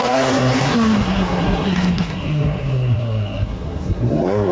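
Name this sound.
car engine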